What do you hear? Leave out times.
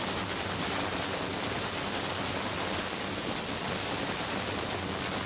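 Ultrasonic cleaning bath running with a glass vessel of powder suspension immersed, the water cavitating: a steady hiss with a low hum and a thin high whine.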